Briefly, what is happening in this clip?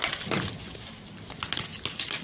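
A craft knife cutting through a dry, crumbly soap cube with a chalky white crust, made to look like floral foam and gypsum.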